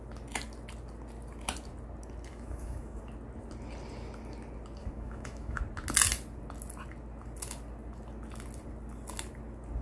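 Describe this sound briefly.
Shiba Inu biting and chewing on a big bone chew treat: irregular sharp crunches and teeth clicks.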